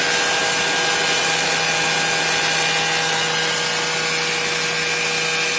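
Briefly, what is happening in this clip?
Tractor-mounted lavender harvester running with a steady mechanical whine over a rattling hiss.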